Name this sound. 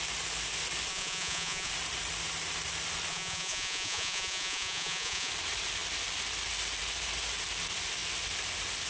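frying meat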